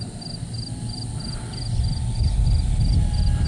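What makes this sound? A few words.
insect, RC airplane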